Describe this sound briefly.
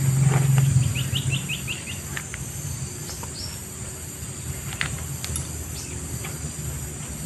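Clicks and knocks from a wire bird-trap cage being handled, over steady high insect buzzing.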